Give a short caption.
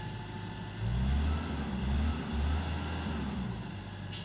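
Hitachi EX90 wheel excavator's diesel engine running, its pitch dipping and rising several times as the boom and arm are worked.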